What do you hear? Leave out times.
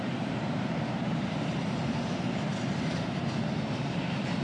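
A vessel's diesel engine running steadily, heard from aboard a barge, with a continuous rushing drone.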